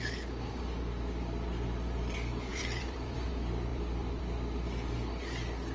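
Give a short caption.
Metal spatula scraping and rolling frozen ice cream off a steel cold plate in repeated rasping strokes, over a steady low machine hum.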